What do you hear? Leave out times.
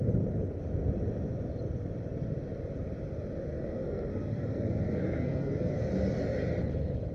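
Motorcycle engine running as it rides slowly, with a steady low rumble throughout.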